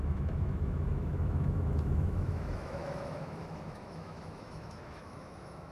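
Low, steady rumble of a moving car, engine and road noise heard from inside the cabin, fading away over the second half.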